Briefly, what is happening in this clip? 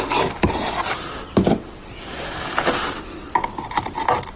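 Screwdriver unscrewing small screws from the rusty sheet-steel housing of an old emergency stop lamp, with metal parts handled and shifted: many sharp clicks, taps and short scrapes.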